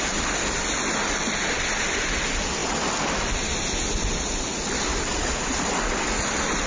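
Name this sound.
sea waves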